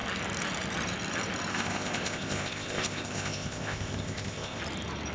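A steady low mechanical hum, like a running engine, under an even hiss.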